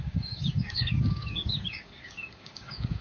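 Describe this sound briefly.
Outdoor field ambience: wind gusting on the microphone in several low rumbling bursts, with small birds chirping and a few sharp knocks.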